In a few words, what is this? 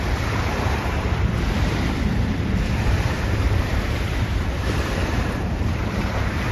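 wind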